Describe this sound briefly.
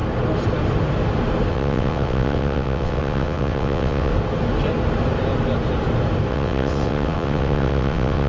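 Steady flight-deck noise of a Boeing 737-400 in flight on approach: rushing airflow with the hum of its engines.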